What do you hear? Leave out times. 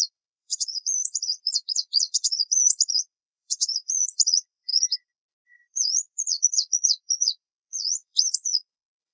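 Kingfisher calling in high-pitched chirps.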